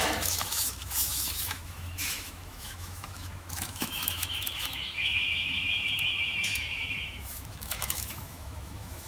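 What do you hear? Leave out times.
Paper documents handled by gloved hands: scattered rustling and light clicks.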